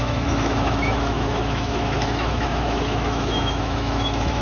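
Furukawa mini excavator's diesel engine running steadily while the operator works the boom and bucket.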